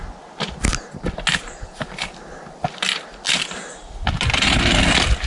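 Footsteps crunching and clicking on a stony mountain trail during a steep climb, irregular sharp steps on rock and gravel. About four and a half seconds in there is a second or so of rushing noise.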